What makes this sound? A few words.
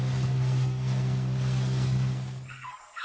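outboard motor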